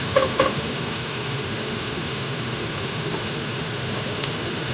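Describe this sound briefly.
Onion and curry leaves frying in hot oil in a steel pot, sizzling steadily as a wooden spoon stirs them, with occasional light knocks of the spoon on the pot.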